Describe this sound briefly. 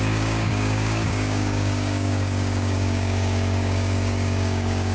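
Motorcycle engine held at high revs during a burnout, the rear tire spinning in place.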